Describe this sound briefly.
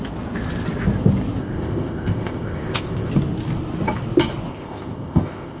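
Keys jingling and footfalls on a motorhome's entry steps: scattered light clinks and knocks.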